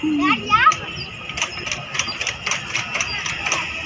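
Metal pivots of an outdoor-gym air-walker clicking and knocking over and over as its footplates swing, with a short voice and a quick squeal near the start.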